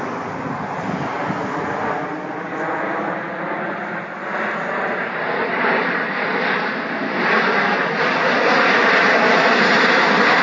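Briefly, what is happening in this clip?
A formation of CT-114 Tutor jets, each with a single turbojet, passing overhead with a steady jet roar that swells, eases off and swells again.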